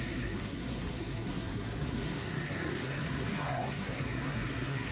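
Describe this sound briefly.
Steady low rumble of street traffic.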